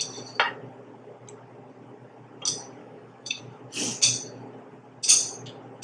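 Chopsticks scraping and tapping against a nonstick frying pan as noodles are gathered up: a string of about nine short, sharp clicks and scrapes at irregular intervals.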